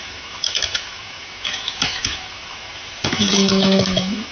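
Computer keyboard being typed on, a few quick keystrokes in short faint clusters, about half a second in and again about two seconds in.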